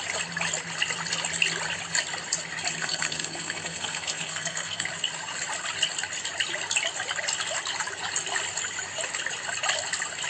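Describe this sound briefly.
Water trickling and splashing steadily in a planted aquarium, a dense, even patter of small splashes.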